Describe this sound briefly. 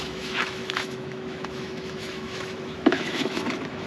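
Gloved hands handling the plastic under-seat storage compartment of a Honda SH 350 scooter.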